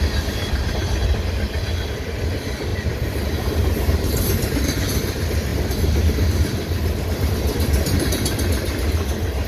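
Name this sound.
train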